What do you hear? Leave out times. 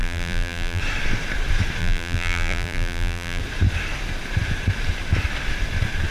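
Mountain bike rolling along a dirt trail, heard through a handlebar-mounted camera: a steady rush of tyre and wind noise with frequent irregular low knocks as the bike jolts over bumps.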